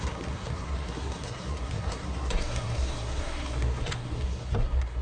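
Mazda RX-7 FD's rotary engine idling, heard in the cabin as a steady low pulsing rumble, with one sharp click about four and a half seconds in.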